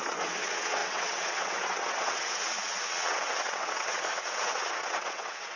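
A car's tyres crackling and crunching over packed snow and ice as it drives, with the engine's low hum underneath. The noise eases briefly near the end.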